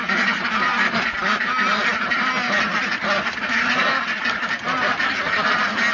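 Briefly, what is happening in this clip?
A flock of Indian Runner ducks quacking continuously, many overlapping calls at once: hungry ducks clamouring for food.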